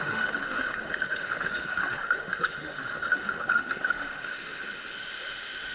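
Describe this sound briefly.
Scuba regulator breathing underwater.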